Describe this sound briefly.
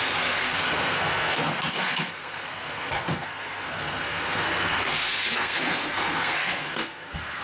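Henry cylinder vacuum cleaner running, its suction hiss swelling and dipping as the nozzle is worked over a treadmill.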